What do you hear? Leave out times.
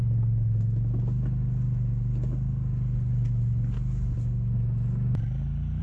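Four-wheeler (ATV) engine running.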